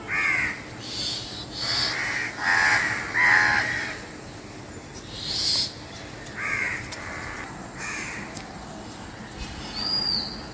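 Harsh bird calls, about half a dozen short ones in a row, with a few higher chirps from another bird around five and a half and nine and a half seconds in.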